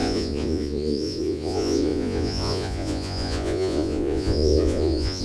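A flock of domestic pigeons cooing continuously, many birds at once. Short high chirps repeat every second or so, with scattered light clicks.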